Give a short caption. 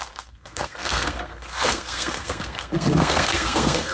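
Plastic mailer bag crinkling and rustling irregularly as it is opened and a plastic-wrapped item is pulled out of it.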